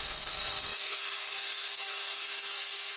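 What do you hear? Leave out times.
2 mm slitting saw on a milling machine cutting through brass stock.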